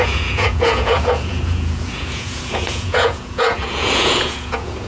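Lubed steel shift rail for fourth and fifth gear being slid through its shift fork and case bore in a Ford tractor transmission: light metal scraping with a few short clicks as it goes in.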